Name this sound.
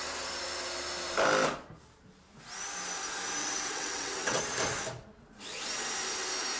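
power tool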